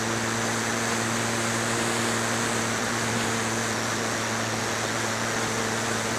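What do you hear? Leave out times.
Flyzone Calypso RC plane's electric motor and propeller running at a steady pitch, heard from a camera mounted on the airframe, over a rush of air.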